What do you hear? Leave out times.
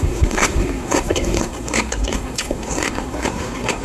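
Close-miked chewing of fresh cucumber sticks: an irregular run of crisp, wet crunches and mouth clicks.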